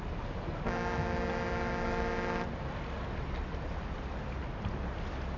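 Low rumble of a river tour boat under way with wind on the microphone, and a single steady horn blast lasting under two seconds about half a second in.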